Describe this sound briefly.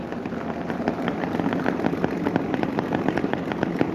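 Several small electric fans, desk fans and a box fan, running at once: a steady whir with a fine, fast rattle.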